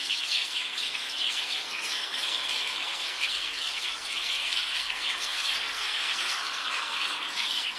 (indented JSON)
{
  "title": "CENA LIBERA/grande discussion avant l'hiver - Grande discussion avant l'hiver",
  "date": "2012-01-15 12:25:00",
  "latitude": "52.48",
  "longitude": "13.34",
  "altitude": "44",
  "timezone": "Europe/Berlin"
}